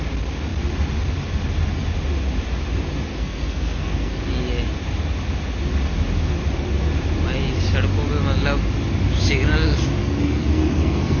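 Steady low engine and road rumble heard inside a moving coach bus, with brief voices partway through.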